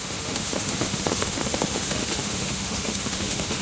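Steady rain falling, a dense patter of many separate drops at an even level.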